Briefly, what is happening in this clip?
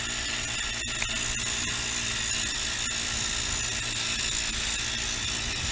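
Quad bike engine running steadily while riding over sand, heard close up from the handlebars with rumble and wind noise mixed in.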